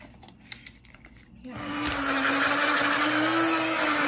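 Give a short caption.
Plastic fruit bag crinkling and rustling as it is handled.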